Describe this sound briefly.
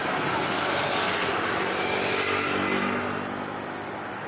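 Road traffic passing close by.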